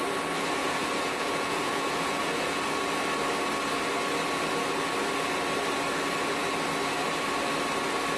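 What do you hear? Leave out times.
KSI SQC-38 CNC Swiss lathe giving a steady mechanical hum with two steady tones, one low and one higher.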